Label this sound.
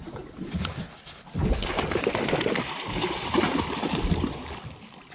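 seabird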